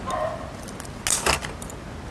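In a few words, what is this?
crab cutting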